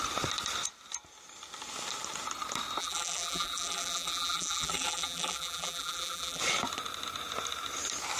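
Handling noise from a hand-carried camera and footsteps on leaf litter and patchy snow: scattered crackles and clicks over a faint steady hiss. A sharp click about half a second in is followed by a brief gap of near silence.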